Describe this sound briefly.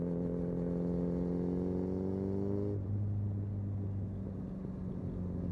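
Suzuki GSF 600 Bandit's inline-four engine through a Leo Vince SBK aftermarket exhaust, heard from on the bike.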